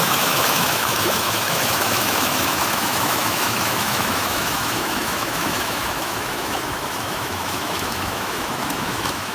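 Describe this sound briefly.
River water flowing over a shallow stony bed: a soft, steady rush.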